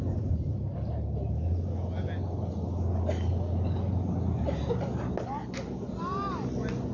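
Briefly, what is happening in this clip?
Outdoor baseball-field sound.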